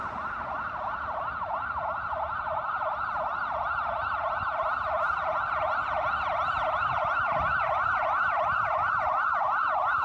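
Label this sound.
siren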